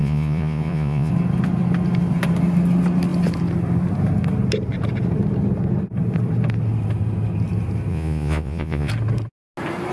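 Van engine and road noise heard from inside the van while it drives: a steady low drone whose pitch steps down about halfway through, with small rattles and clicks. It cuts off abruptly near the end.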